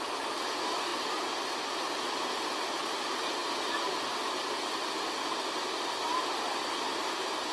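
Waterfall cascading over rock ledges into a river pool: a steady rushing of water.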